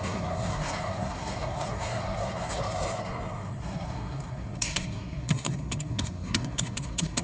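About ten quick, sharp keyboard key clicks as a ten-digit login password is typed, starting about halfway in, over a steady low background hum.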